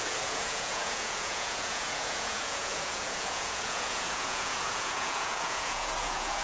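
Steady rush of flowing river water, an even hiss that grows a little louder near the end.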